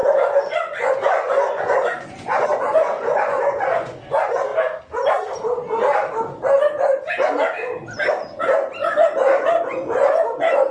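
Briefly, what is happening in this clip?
Many dogs barking and yipping at once in a continuous overlapping chorus.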